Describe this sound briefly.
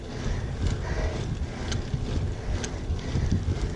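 Wind buffeting the microphone of a bike-mounted action camera on a moving road bike, over a steady rumble of riding, with scattered sharp clicks throughout.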